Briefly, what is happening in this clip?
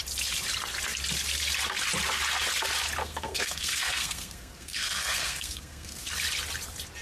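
Water rushing and splashing through PVC drain pipework at a ball check valve, in two long loud spells with shorter gushes between and quieter trickling around them.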